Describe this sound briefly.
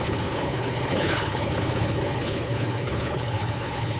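Ducati 959 Panigale's Superquadro twin-cylinder engine idling steadily in neutral.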